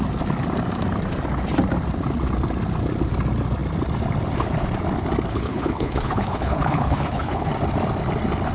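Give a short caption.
A boat's motor running steadily as the gigging boat moves through shallow water.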